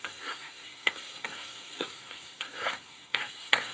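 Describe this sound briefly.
Sliced onions being stir-fried in oil in a frying pan: a spatula scrapes and knocks irregularly against the pan, over a faint steady sizzle.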